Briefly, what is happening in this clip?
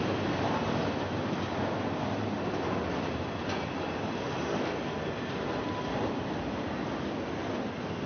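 Freight train of enclosed autorack cars rolling past at close range: a steady rumble of steel wheels on rail, with the clack of wheels over rail joints.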